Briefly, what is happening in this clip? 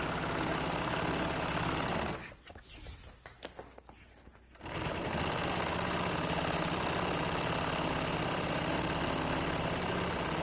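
Consew industrial sewing machine running steadily as it stitches a zipper tail onto boat canvas.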